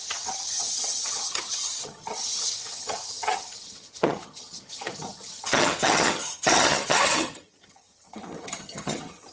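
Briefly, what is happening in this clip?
Air impact wrench hammering loose the two 18 mm brake caliper bracket bolts at a front wheel hub.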